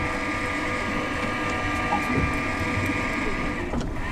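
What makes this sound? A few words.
electric reel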